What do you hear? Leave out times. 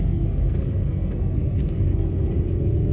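City route bus driving, heard from inside the cabin.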